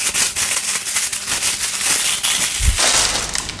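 Tissue paper crinkling and rustling as a mug is unwrapped from it, with a brief low thump about three seconds in.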